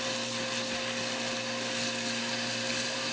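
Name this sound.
vacuum cleaner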